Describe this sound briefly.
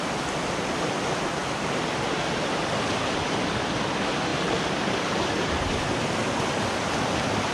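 Steady rush of the Folly River's fast water, running high after the hurricane's rain.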